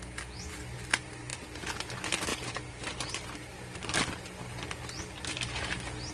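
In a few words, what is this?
plastic bag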